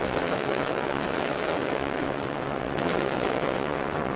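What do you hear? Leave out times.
Large fireworks display going off without pause: bangs and crackles overlap into a steady rumble.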